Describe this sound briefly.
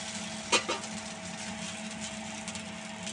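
A steel spatula clinks and scrapes against a cast-iron tawa as a cooked rice-flour ghavan is lifted off, a scattered run of sharp knocks. After a short break, rice batter hits the hot oiled tawa and sizzles loudly, easing off slowly. A faint steady hum runs underneath.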